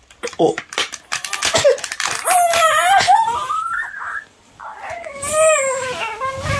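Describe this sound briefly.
A few sharp clicks and knocks of hard plastic toy parts being pressed together.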